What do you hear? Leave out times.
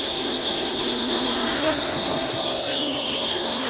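Battery-powered EGO PH1400 multi-head tool driving a BBA2100 rotating bristle brush through fluffy snow on pavers. The motor runs with a steady whine whose pitch wavers up and down, over the hiss of the bristles sweeping and throwing snow.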